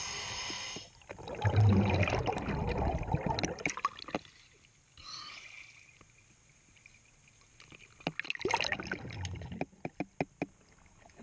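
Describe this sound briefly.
Scuba diver breathing through a regulator underwater.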